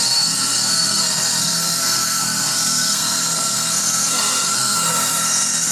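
Spindle of a 3040 desktop CNC router running with a steady high whine while its engraving bit cuts into MDF. A low hum from the stepper motors pulses on and off as the axes move.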